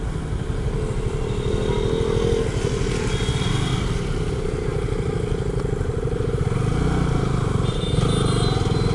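Yamaha R15 V3's single-cylinder engine running steadily while the motorcycle is ridden at low speed.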